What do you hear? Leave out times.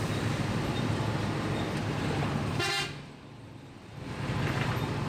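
Bus engine running with road and tyre noise heard from inside the cabin at highway speed.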